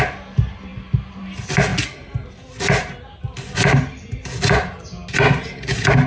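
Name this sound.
knocking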